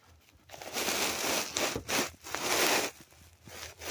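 Domestic cat purring close to the microphone, in stretches that follow its breathing. The purring starts under a second in and pauses for most of a second about three seconds in before picking up again.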